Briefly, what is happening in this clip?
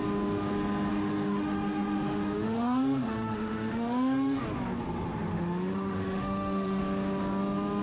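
Arctic Cat M8 snowmobile's two-stroke twin engine running at a steady high pitch while riding.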